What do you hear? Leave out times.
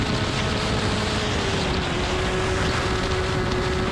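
Rotax 125cc two-stroke kart engine at high revs, heard from on board.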